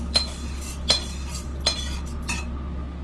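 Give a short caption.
Metal kitchen utensils clinking.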